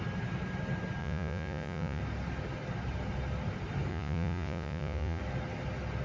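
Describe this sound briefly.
Car engine and tyre noise heard from inside the cabin while driving on wet asphalt: a steady low drone under a hiss.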